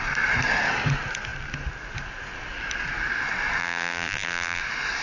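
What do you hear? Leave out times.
Cars passing on a rain-soaked road, their tyres hissing through the water.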